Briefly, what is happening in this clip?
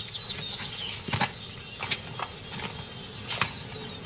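Leopard cubs scrabbling and rustling as they climb in a tree, with irregular scratches and knocks of claws on bark and branches. Birds chirp in quick runs in the background, several times.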